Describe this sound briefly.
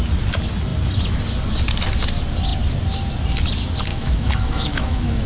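Outdoor ambience: a steady low rumble in the background, with birds chirping now and then in short, high, falling calls.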